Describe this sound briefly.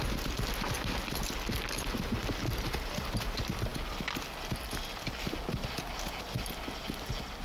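Two horses walking, their hooves clopping irregularly on frosty ground.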